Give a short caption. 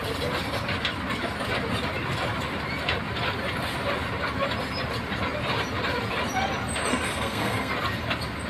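Hydraulic crawler excavator working: engine running steadily under a continuous clanking and rattling of its steel tracks and machinery.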